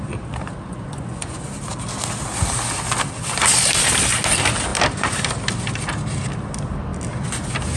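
Paper instruction sheet rustling and crackling as it is handled, turned over and unfolded, with scattered crisp clicks and a denser crackle about halfway through.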